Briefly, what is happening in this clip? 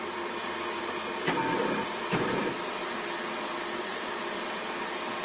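Steady hum of an Epilog laser engraver running before the engraving starts.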